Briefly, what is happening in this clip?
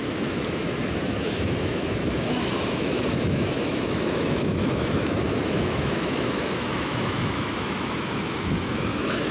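Ocean surf washing over shallow water and sand, a steady rush.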